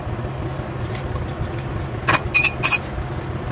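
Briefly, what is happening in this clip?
Metal fork clinking against a ceramic bowl while stirring noodles: a couple of light clicks.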